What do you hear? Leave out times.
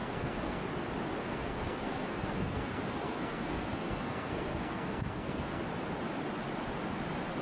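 Turbulent orange acid mine drainage from the Gold King Mine spill rushing down the creek channel, a steady heavy roar of water mixed with wind on a phone microphone.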